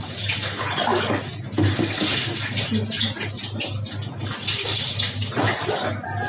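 Water poured from a plastic dipper over a wet dog's soapy coat, splashing onto a tiled floor in repeated pours, with the dipper scooped back into a tub of water between them: the soap being rinsed off.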